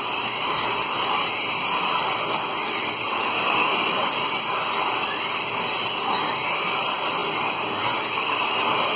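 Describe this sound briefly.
Several 1/24-scale slot cars racing around a multi-lane track, their small electric motors whining continuously and rising and falling in pitch as they speed up and slow down.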